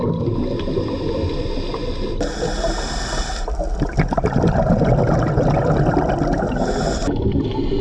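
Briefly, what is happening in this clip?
Underwater sound from a diving camera.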